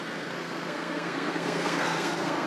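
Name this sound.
traffic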